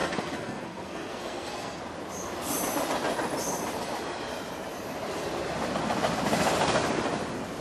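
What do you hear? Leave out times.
Freight train cars rolling past, wheels clacking over the rail joints, with a few faint, brief high wheel squeals.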